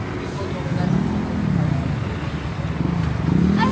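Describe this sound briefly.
City street traffic.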